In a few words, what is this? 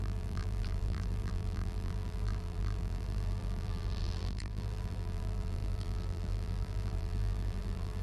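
electrical hum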